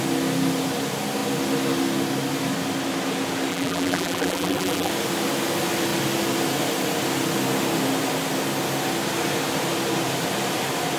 Jay St, Brooklyn, NY, USA - MTA Cleaning Crew
MTA cleaning crew washing the floors and walls of Jay St - Metro Tech station.
30 March 2022, 23:50